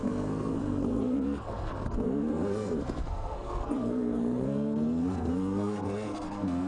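Yamaha YZ250 two-stroke motocross bike engine running under way, its pitch rising and falling several times as the throttle is opened and closed.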